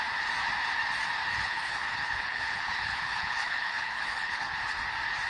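A huge flock of snow geese calling all at once: a dense, steady din of overlapping honks.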